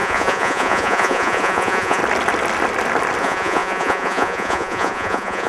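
Audience applauding: many hands clapping together in a steady patter that eases off near the end.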